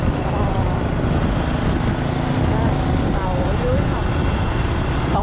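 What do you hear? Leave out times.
Steady road and wind noise from a motorbike ride, with the scooter's engine and passing motorbike traffic.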